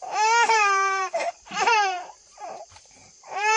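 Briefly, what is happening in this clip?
A young child crying in high, drawn-out wails, four cries with short breaths between them.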